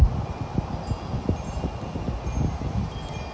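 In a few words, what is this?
wind chime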